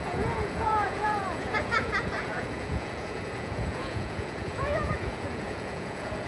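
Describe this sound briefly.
Steady low rumble of a steel roller coaster train running along its track.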